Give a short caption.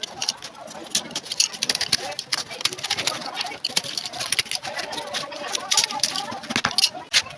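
Light, scattered clicks and scrapes as leather boot parts and a knife are handled on a workbench.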